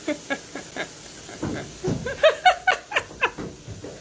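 A domestic cat meows in a rapid run of about a dozen short cries, each falling in pitch, loudest toward the middle of the run, as it slips off a bathtub faucet into the tub.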